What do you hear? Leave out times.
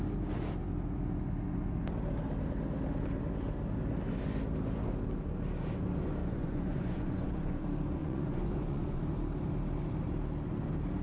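Motorcycle engine idling and running at low speed close to the microphone, a steady low rumble with no change in pitch.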